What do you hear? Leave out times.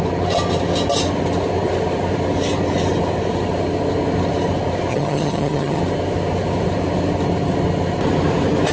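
Diesel engine of an HGMU-30 diesel-electric locomotive running steadily, heard from its cab as the train rolls along the track.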